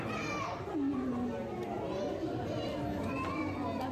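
Busy restaurant chatter: many overlapping voices, children's voices among them, with no single clear speaker.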